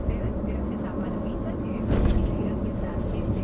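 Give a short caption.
Steady road and engine rumble heard inside a moving car's cabin.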